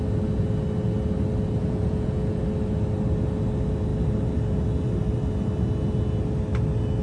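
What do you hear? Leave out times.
Cabin noise of an Embraer E175 in the climb: its wing-mounted GE CF34 turbofans running steadily under a deep rush of airflow, with a steady hum of several tones on top.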